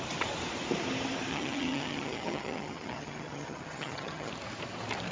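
Outdoor parking-lot ambience: wind rumbling on the phone's microphone over a wash of vehicle noise, with a steady hum that comes in about a second in and fades out a couple of seconds later.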